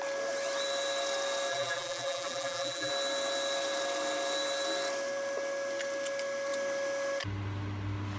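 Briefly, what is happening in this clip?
Wood lathe's motor running with a steady whine while the spinning bowl is rubbed with a cloth, with a few faint clicks.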